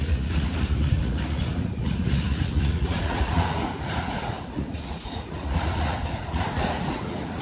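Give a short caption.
Freight train cars rolling past: a steady rumble and clatter of steel wheels on the rails, with brief high-pitched wheel squeals now and then.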